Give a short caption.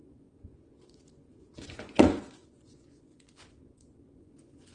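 Coffee-filter paper rustling and crinkling as petals are handled, glued and pressed together.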